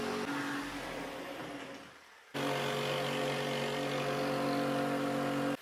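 Electric jigsaw running as it cuts into a black furniture panel. The motor winds down about half a second in, starts again suddenly a little under halfway through, runs steadily for about three seconds and cuts off shortly before the end.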